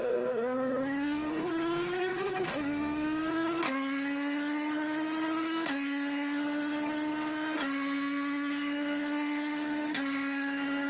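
Suzuki Hayabusa's four-cylinder engine and exhaust pulling hard through the gears at high speed. The pitch climbs in each gear and drops back with a sharp crack at each of several upshifts, and the climbs get slower in the higher gears. A steady rush of wind runs underneath.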